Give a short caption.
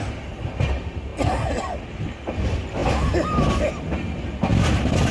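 Passenger train coach running through a station yard, heard from its open doorway: wheels clattering over rail joints and points above a steady low rumble.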